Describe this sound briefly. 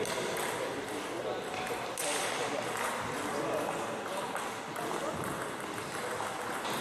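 Table tennis rallies: the celluloid ball clicking off paddles and the table top in irregular runs of hits, with background voices in the gym hall.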